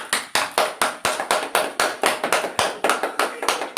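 A few people clapping their hands, quick and even, about five to six claps a second.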